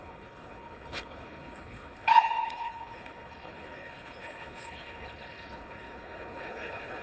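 Distant steam locomotive sounds one short whistle blast about one and a half seconds in. After that, the train's running noise grows louder as it approaches. Faint birdsong chirps in the background.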